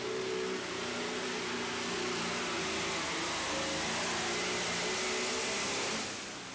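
Modified John Deere 6030 diesel pulling tractor's engine running at full throttle under heavy load as it pulls the weight-transfer sled, loud and steady. The level falls off about five and a half seconds in.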